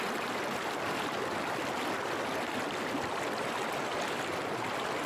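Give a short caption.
Stream water flowing steadily, an even rushing with no change in level.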